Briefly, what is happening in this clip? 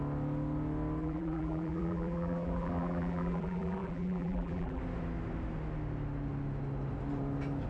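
Race car engine heard from inside the stripped cabin under steady load.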